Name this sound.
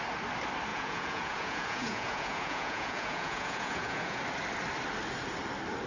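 bicycles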